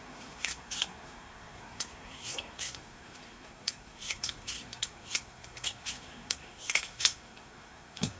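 Single-action revolver, a Ruger Single Six in .32 H&R Magnum, being handled between strings of fire: a run of light metallic clicks and ticks as the cylinder is turned and the spent black-powder cases are worked out. Near the end come two duller knocks.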